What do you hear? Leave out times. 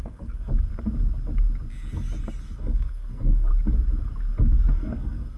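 Gusting low rumble of wind on the microphone, mixed with choppy water slapping against a plastic kayak hull.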